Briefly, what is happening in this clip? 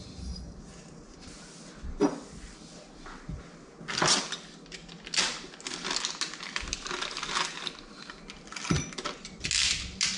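Small metal engine parts being handled and worked with a hand tool: irregular clicks, clinks and scrapes.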